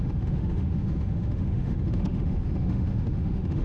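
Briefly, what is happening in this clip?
Cabin sound of a Boeing 777-300 on its take-off roll: a loud, steady rumble from its Rolls-Royce Trent 800 engines at take-off thrust and from the wheels on the runway, with a faint steady high whine.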